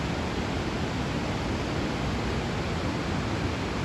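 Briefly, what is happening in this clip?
Steady rush of a waterfall and the white-water river below it.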